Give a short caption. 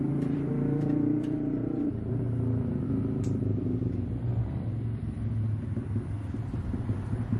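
Motor traffic running steadily, motorcycles and cars passing and changing pitch as they go by, with a few sharp clicks now and then.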